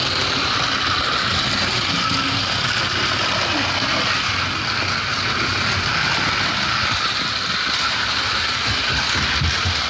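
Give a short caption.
Battery-powered toy police car running along a flexible plastic race track, a steady whir of its small electric motor and plastic wheels rolling on the track segments.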